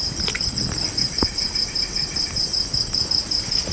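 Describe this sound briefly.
Night insects trilling: a steady, high, evenly pulsing chirr throughout.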